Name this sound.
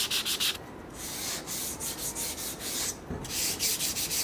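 hand sanding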